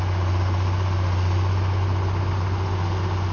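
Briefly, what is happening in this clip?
Komatsu D53P bulldozer's diesel engine running steadily with a deep drone, working under load as its blade pushes soil.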